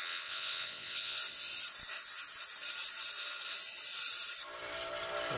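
Bench grinder's stone wheel grinding the edge of a galvanized steel strip, a loud high hiss, deburring the sharp edges around punched holes. The grinding stops suddenly about three quarters of the way through, leaving the grinder's motor running with a steady hum.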